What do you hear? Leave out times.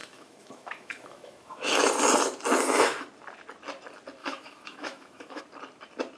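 Close-miked eating of black bean sauce ramen: continuous wet chewing and lip-smacking, broken by four loud slurps of noodles and sauce.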